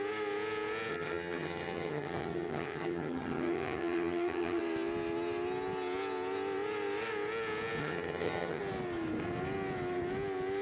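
A 600cc micro sprint's motorcycle engine heard up close from the car itself, running hard at high revs, with its pitch dipping as it lifts for a turn about two and a half seconds in and again about eight and a half seconds in, then climbing back up under throttle.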